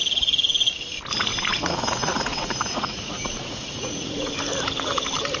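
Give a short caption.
Night insects chirping in steady, evenly pulsed trills, with two stretches of rustling and low grunting from wild boar and piglets feeding close by. The trail-camera audio is played back sped up, and it changes abruptly at several clip joins.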